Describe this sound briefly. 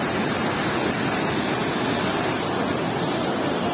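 Loud, steady rush of white water pouring out under a weir's sluice gate and churning against the concrete pier.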